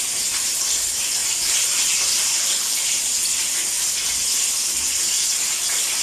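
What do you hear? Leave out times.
Breaded chicken strips deep-frying in hot oil in a pan: a steady sizzling hiss.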